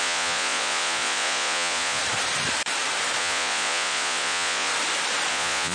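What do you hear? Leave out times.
Waterfall plunging into a pool: a steady, even rush of falling water that holds the same level throughout.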